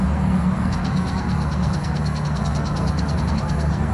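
Rapid, high-pitched pulsed trill of a calling insect, about ten pulses a second, starting about a second in and stopping near the end, over a low steady rumble.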